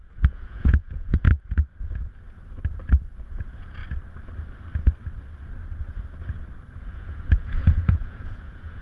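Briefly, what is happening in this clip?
Skis sliding and scraping over packed snow on a downhill run, with frequent sharp knocks and clatters as they ride over bumps. A low rumble of wind on the microphone runs underneath.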